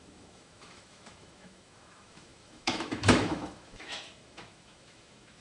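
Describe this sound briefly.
Kitchen doors being opened and shut.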